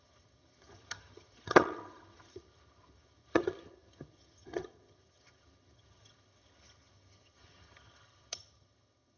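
A few sharp clicks and knocks a second or more apart as a candle is lit with a long-nosed lighter, the loudest knock about one and a half seconds in and a last sharp lighter click near the end. A faint steady hum lies under it all.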